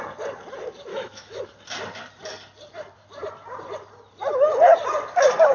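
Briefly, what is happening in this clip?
Herding dogs barking and yipping in quick runs of short calls as they work cattle into a pen.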